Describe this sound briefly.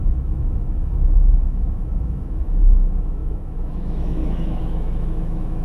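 Car interior road noise while driving: a steady low rumble of tyres and engine.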